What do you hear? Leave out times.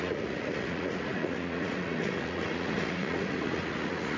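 Freight cars of a manifest freight train rolling past close by: boxcars and covered gondolas on steel wheels, a loud steady rumble with many small clicks of the wheels on the rail.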